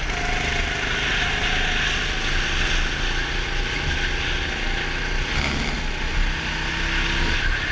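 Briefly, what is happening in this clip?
Racing go-kart engine running hard on a lap, its pitch repeatedly climbing as it accelerates and dropping back as it slows, under a steady rush of wind noise on the onboard microphone.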